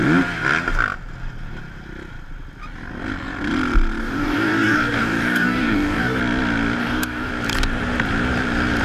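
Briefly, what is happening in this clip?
Honda motocross bike engine being ridden hard on a dirt track, its pitch rising and falling with the throttle, with several short cuts where the rider backs off before winding it up again.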